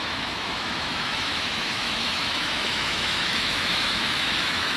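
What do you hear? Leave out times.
Rainy street ambience: a steady hiss of rain and traffic tyres on wet asphalt.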